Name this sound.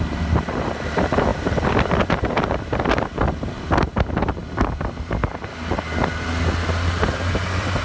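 motorcycle engine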